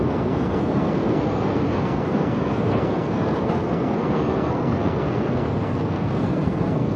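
Loud, steady wind rushing over the microphone of a moving vehicle, mixed with road and engine noise.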